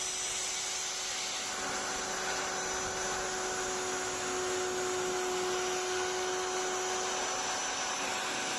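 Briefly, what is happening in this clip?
Plunge router running at a steady high whine while its small carving bit cuts curved grooves into a wooden board.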